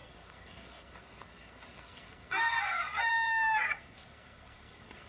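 A rooster crowing once, a call about a second and a half long that breaks up at first and then holds a steady high note.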